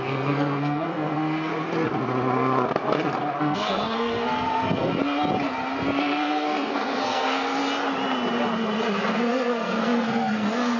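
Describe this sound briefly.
Rally car engine at full throttle on a special stage, its pitch climbing and dropping sharply with each gear change and lift.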